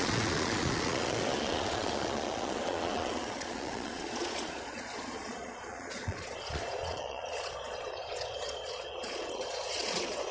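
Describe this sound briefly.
A pickup truck driving through deep floodwater, its engine running as water rushes and splashes around its wheels.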